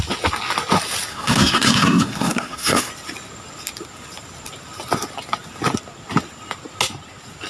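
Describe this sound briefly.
Pole-mounted oil palm harvesting chisel (dodos) jabbing and cutting through the frond stalks and fruit-bunch stalk of a low oil palm, with rustling of the fronds.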